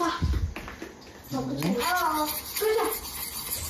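A child's voice vocalizing in short bursts without clear words, with a low bump near the start and a single sharp click a little before the middle.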